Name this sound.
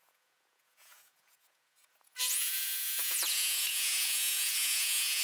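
mitre saw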